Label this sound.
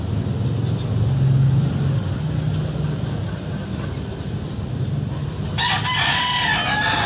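rooster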